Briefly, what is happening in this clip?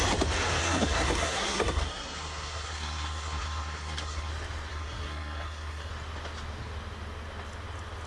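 Kanto Railway diesel railcar passing.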